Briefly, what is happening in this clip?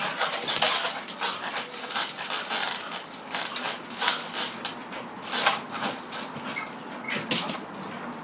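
A dog tugging and leaping at a rope toy hung from a tree, making dog noises along with scuffs and clicks from its paws and the rope, in irregular bursts with louder flurries of activity several times.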